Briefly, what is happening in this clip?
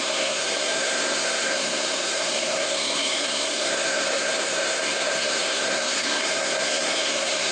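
Handheld heat gun running steadily, its fan blowing a constant rush of air with a thin, steady high whine on top, as it heats the edges of an iPod Touch's screen to loosen it.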